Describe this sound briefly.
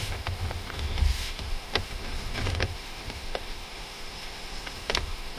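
Kayak moving through the water.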